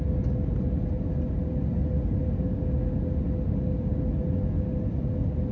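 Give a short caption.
Airbus A320neo cabin noise on descent.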